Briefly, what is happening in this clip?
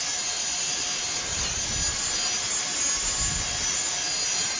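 Scattered knocks and clanks as the old axe head is handled and clamped in a steel bench vise.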